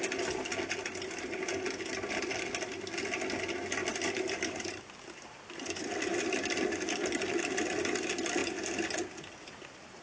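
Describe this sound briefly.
Wooden drum-type running wheel spinning as a wood mouse runs in it.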